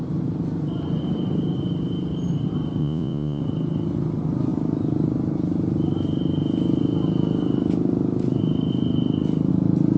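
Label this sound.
train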